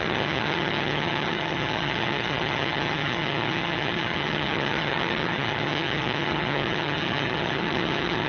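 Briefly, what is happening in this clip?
Electric motor and propeller of an XK DHC-2 A600 RC plane running, heard from a camera mounted on the plane, with a steady tone over loud wind rush on the microphone.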